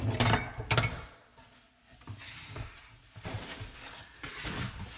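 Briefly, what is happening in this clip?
Pipe wrench working a new threaded steel pipe nipple into the wall fitting.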